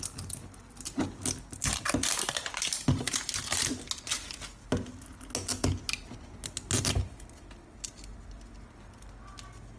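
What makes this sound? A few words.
plastic wrap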